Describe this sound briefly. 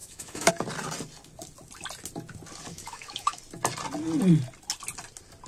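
Metal ladle stirring a thin liquid in a blackened iron pot over a wood fire: light sloshing with irregular clinks and scrapes of the ladle against the pot.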